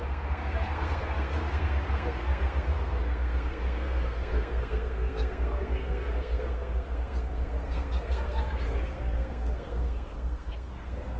Jacksons Ln, Scarborough, UK - olivers mount road racing ... 2021 ...
bob smith spring cup ... twins group A qualifying ... dpa 4060s to MixPre3 ...
22 May 2021, 12:11